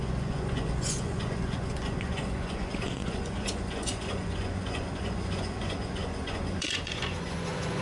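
Thin metal skewers clicking and scraping against a plate as grilled chicken tikka pieces are pushed off them: a few faint scattered clicks, then a louder short clatter about six and a half seconds in.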